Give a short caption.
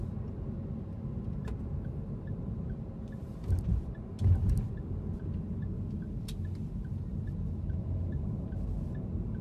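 Car interior driving noise.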